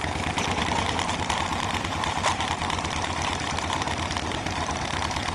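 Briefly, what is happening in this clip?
Motorcycle engine running steadily, a low drone throughout, with a few brief clicks or knocks along the way.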